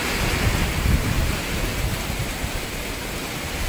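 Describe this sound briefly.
Wind buffeting the phone microphone in gusts over a steady hiss.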